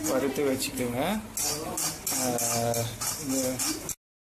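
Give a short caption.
A steel spatula scraping and stirring dry split moong dal (pasi paruppu) in a stainless steel kadai, quick repeated strokes as the dal is roasted on medium flame.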